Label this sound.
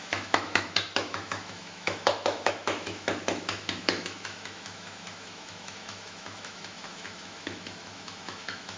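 dough patting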